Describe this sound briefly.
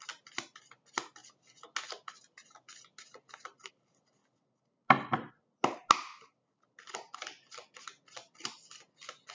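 A deck of oracle cards being shuffled by hand: runs of rapid, closely spaced card clicks broken by short pauses.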